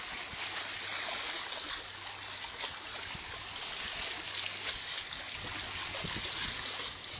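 Water lapping and splashing steadily, a continuous hiss of small splashes.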